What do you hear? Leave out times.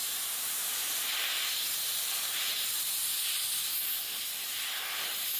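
Gravity-feed airbrush spraying white paint.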